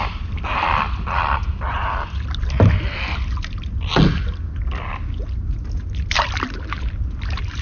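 Canoe paddling: the paddle dipping and pulling through the water with quick splashes and drips. Two sharper knocks about two and a half and three and a half seconds in stand out as the loudest sounds, over a steady low rumble.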